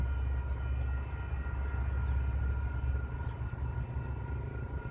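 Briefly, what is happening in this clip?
Distant locomotive approaching a level crossing, under steady high ringing tones from the crossing's warning bells, with wind rumbling on the microphone.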